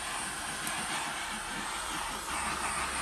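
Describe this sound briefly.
Handheld gas torch burning with a steady hissing rush as it is passed over wet acrylic pour paint to pop bubbles and bring up cells.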